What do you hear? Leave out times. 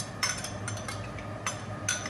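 A metal spoon clinking and tapping against a steel cooking pot and bowl as red palm oil is spooned into the soup, with a steady low hum underneath.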